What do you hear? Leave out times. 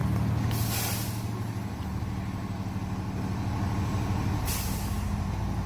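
Fire trucks' diesel engines idling and running at low speed as the apparatus back into the station bays.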